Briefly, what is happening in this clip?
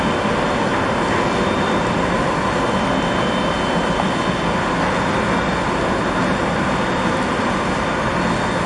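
Steady rumbling hum of an LPG tanker's engines and machinery as the ship passes close by, a constant noise with a few faint steady tones in it.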